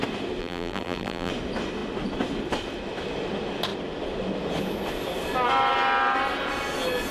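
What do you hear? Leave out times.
Horn of a ČKD class 749/751 diesel locomotive hauling the train, heard from a coach.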